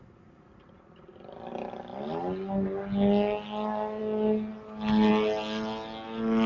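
Radio-controlled aerobatic propeller plane flying overhead: its motor and propeller note comes in about one and a half seconds in, rising in pitch, then holds a steady tone that swells louder and softer as the plane manoeuvres.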